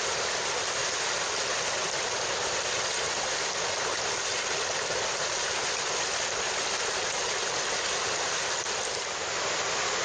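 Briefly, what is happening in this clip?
River water rushing over a shallow riffle.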